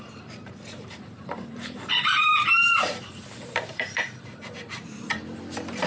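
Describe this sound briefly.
Light knocks of wooden parts being handled.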